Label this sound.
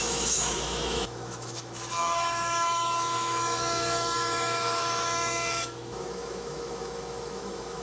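table saw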